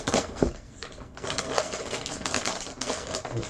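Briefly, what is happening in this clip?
Plastic snack packaging crinkling and rustling as it is handled, in a rapid irregular crackle.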